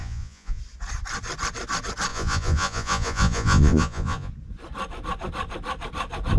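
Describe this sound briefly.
Handsaw cutting through wood with fast back-and-forth rasping strokes, in three runs.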